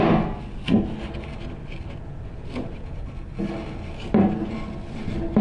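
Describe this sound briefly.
Wood stove rope gasket being pressed by hand into the lid channel of a steel .50-cal ammo can.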